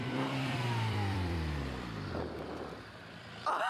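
Honda engine revved hard through a straight pipe with the muffler removed. The note peaks right at the start, then falls steadily back toward idle over about three seconds. A voice exclaims near the end.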